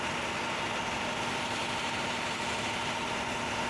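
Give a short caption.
Heavy trucks' engines idling steadily.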